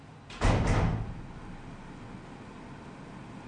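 A single loud thump with a short rushing noise about three-quarters of half a second in, dying away within half a second, over steady room tone.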